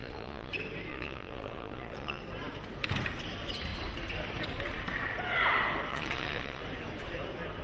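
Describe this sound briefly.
Foil fencers' footwork, with scattered thumps and stamps of feet on the piste, echoing in a large hall over a murmur of voices.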